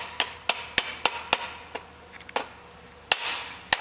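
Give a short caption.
Hand hammer striking a steel billet at welding heat on an anvil.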